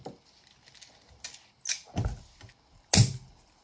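Light clicks and taps from handling a metal ball chain and small metal charms on a work table, with a duller thump a little after two seconds in and a sharp knock a little after three seconds in.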